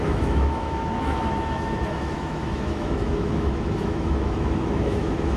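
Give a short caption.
Interior of an SMRT C151 metro train running along the line: a steady low rumble of the wheels on the rails with two steady hums from the running gear held above it.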